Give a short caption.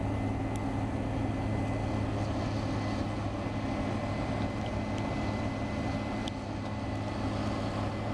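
Combine harvester running as it cuts wheat: the steady drone of its diesel engine and threshing machinery, with a thin high whine over it.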